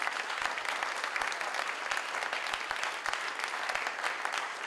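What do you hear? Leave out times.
A room full of people applauding, with dense, steady clapping. A held note fades out just after it begins.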